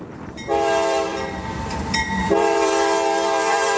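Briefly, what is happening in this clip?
Diesel freight locomotive's multi-note air horn sounding three blasts.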